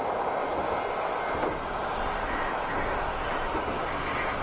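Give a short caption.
Japanese level-crossing alarm bells ringing with a steady, even beat while a Hankai tram's wheels rumble louder along the rails as it approaches and passes.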